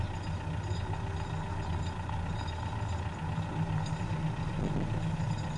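Skoda Octavia TDI's four-cylinder turbodiesel running steadily at low revs, a continuous low hum, as the car rolls slowly over paving blocks.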